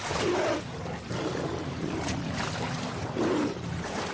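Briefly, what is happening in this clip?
Lions splashing and thrashing as they swim through a river.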